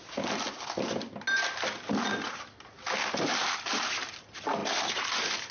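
Objects being handled and rummaged: several bursts of rustling and crumpling with knocks, and a short glassy clink nearly one and a half seconds in.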